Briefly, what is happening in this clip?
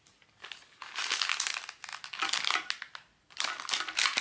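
Packaging crinkling and crumpling as it is handled and opened by hand, in repeated bursts with short pauses between them.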